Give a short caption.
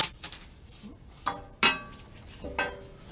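Steel nuts and washers clinking as they are pulled off the studs of a bolted plate on a wood boiler by hand, about six separate sharp clinks.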